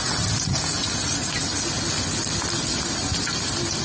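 Chopped onion sizzling in hot oil in a kadai: a steady frying hiss with a few faint crackles.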